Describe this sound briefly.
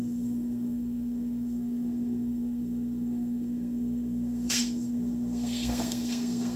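A steady low hum holding one pure tone.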